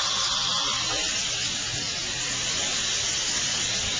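Dental suction tube hissing steadily as it draws air in the patient's mouth, with a louder rush of air in the first half second from the air-drying of the tooth.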